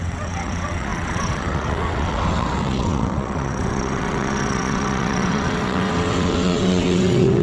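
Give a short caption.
Road traffic.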